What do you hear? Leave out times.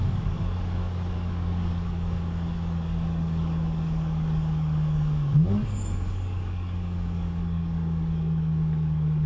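Muffler-deleted BMW Z4 M's S54 straight-six running steadily as the car slows, its pitch drifting slightly lower.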